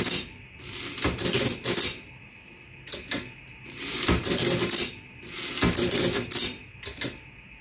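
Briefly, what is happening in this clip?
1960 Olivetti Summa Prima 20 manual printing adding machine, running without its body, cycled over and over by its hand lever during a multiplication. A few light key clicks open it.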